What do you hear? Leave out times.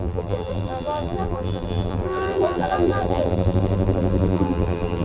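Street noise: a steady low rumble of road traffic, with people talking and laughing close by.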